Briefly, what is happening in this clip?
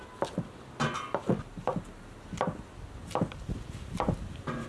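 Chef's knife slicing button mushrooms on a wooden cutting board.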